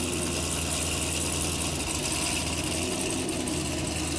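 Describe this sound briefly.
Corvette ZR1's supercharged 6.2-litre V8 idling through its quad exhaust, with a deep, steady note.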